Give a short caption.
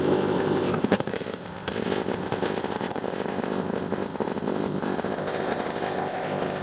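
Several small minibike engines racing past at once, their pitch rising and falling and crossing as they go by.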